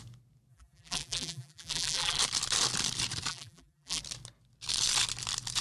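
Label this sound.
pack wrapper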